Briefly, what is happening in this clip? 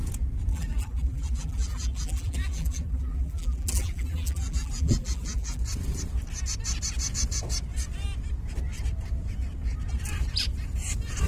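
Zebra finches calling.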